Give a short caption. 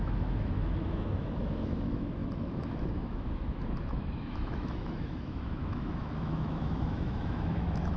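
Road traffic with wind noise on the microphone while riding along a road: a continuous rumble of passing engines and tyres.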